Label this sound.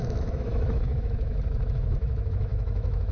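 motorcycle engine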